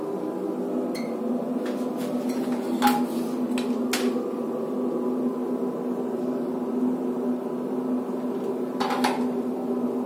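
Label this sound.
hum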